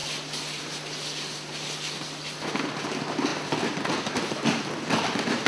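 Bare feet of a group running on gym mats: a busy, irregular patter of footfalls slapping the mat, growing denser and louder from about two and a half seconds in.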